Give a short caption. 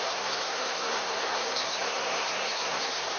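Fried rice sizzling in a wok over a gas burner, with a metal ladle scraping and clicking against the wok as it is stirred and tossed.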